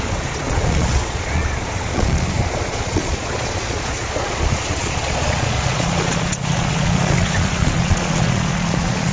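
Shallow river water rushing steadily over stones and gravel. A low steady hum comes in about six seconds in.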